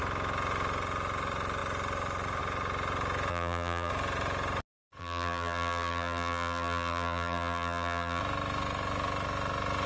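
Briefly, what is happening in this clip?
12 hp Weima BSR 1100 BE walk-behind tiller's single-cylinder diesel engine running steadily under load as its rotary tines work through the soil.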